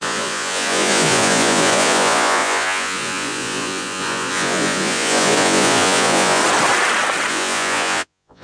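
Steady rush of wind and sea water at the waterfront, swelling twice, then cut off abruptly near the end.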